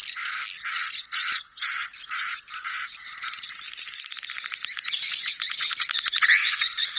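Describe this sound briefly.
Recorded colony calls of edible-nest swiftlets, a swiftlet-house lure track mixing adult and young birds.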